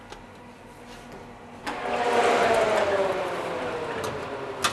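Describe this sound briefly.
A commercial combi oven's door is opened, setting off a loud rush of air with a whine that falls steadily in pitch as the fan runs down.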